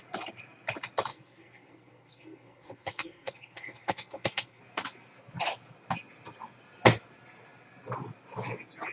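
Computer keyboard typing: irregular, fairly faint key clicks in quick runs, with one sharper, louder click about six and a half seconds in.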